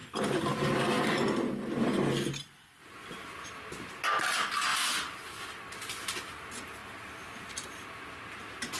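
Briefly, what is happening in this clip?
Pieces of steel profile pipe and a homemade pipe-and-rod tool handled on a wooden workbench: scattered knocks and metallic clinks.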